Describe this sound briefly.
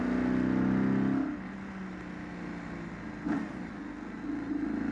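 BMW R1200GS flat-twin boxer engine at speed. Revs rise under acceleration and fall back when the throttle is closed, with a few sudden drops in pitch at upshifts.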